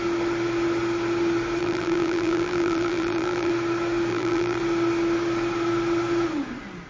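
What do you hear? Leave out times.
High-speed countertop blender puréeing steamed spinach with milk and garlic. Its motor runs at a lower speed.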